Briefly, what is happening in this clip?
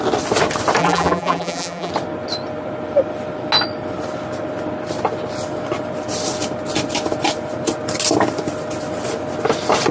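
Rustling and crinkling of paper packaging as a ribbon-tied gift box is taken from a paper shopping bag, opened, and tissue paper is folded back, with scattered sharp taps and light clinks from handling. A faint steady hum runs underneath.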